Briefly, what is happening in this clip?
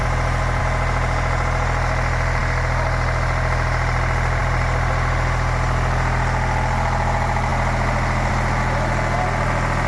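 Eicher three-cylinder diesel engine running steadily while driving a three-phase generator under a water-bucket load test.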